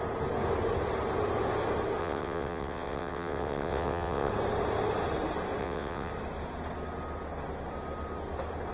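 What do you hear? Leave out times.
Backup alarm on heavy equipment beeping steadily over the low rumble of a running engine.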